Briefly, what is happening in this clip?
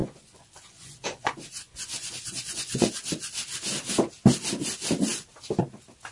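Wooden rolling pin rolled back and forth over thin baklava dough sheets on a floured wooden table: a dry rubbing rumble in spells, with occasional sharp knocks and short pauses between spells.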